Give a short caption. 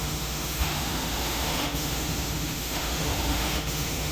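Carpet steam-cleaning (hot water extraction) wand spraying and vacuuming water out of the carpet.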